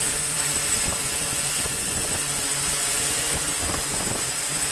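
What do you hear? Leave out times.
Electric motors and propellers of an eight-rotor multirotor drone (octocopter) in flight, heard from a camera mounted on the drone itself: a steady, loud whine whose pitch wavers as the motors change speed.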